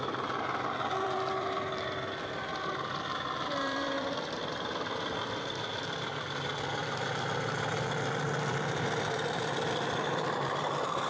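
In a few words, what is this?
model train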